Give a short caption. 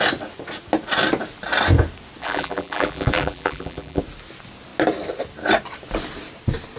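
Scissors snipping through hoodie sweatshirt fabric.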